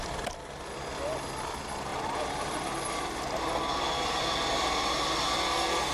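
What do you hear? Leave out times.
Motorcycle engine idling steadily.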